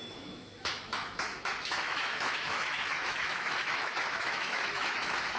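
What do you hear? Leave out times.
Boxing audience applauding.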